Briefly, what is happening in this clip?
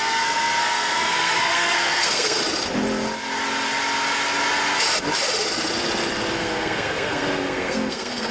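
Nissan R32 Skyline's turbocharged RB20DET straight-six driven hard on track. The engine note climbs and falls, with sharp breaks at the gear changes.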